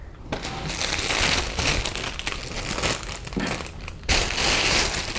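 Plastic piping bag crinkling as it is handled: an irregular rustle that starts just under half a second in, breaks off for a moment about three and a half seconds in, then carries on.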